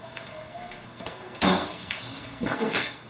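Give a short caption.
Box cutter slicing the packing tape along the top of a cardboard box.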